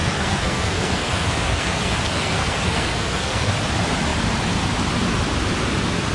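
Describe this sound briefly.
Waterfall and a shallow stream rushing over stones: a steady, even rush of water.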